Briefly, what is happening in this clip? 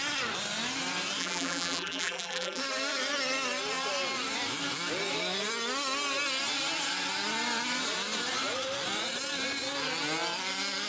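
Several 5th-scale RC off-road trucks' small two-stroke gas engines revving up and down out of step with one another as they race.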